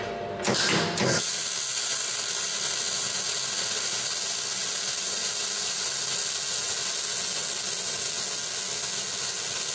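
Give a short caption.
MIG welder arc crackling and hissing as steel brackets are tack-welded and welded.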